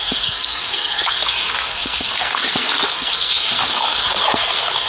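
River water rippling and splashing around a kayak as it is paddled, with scattered small drips and knocks from the paddle.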